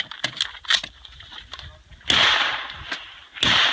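AR-style rifle fired twice, just over a second apart, each shot sharp with a long echoing tail. Before the shots, a few light clicks and knocks as the rifle is picked up off the table and shouldered.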